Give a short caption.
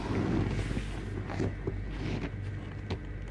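Kittens mewing.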